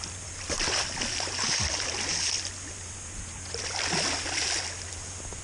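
Water splashing in two irregular bursts, about half a second in and again about three and a half seconds in, over a steady low rumble of river water.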